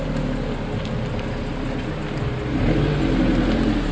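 Honda S2000's four-cylinder engine running at low revs as the car rolls slowly past. The engine note rises and gets louder about three seconds in as it pulls by.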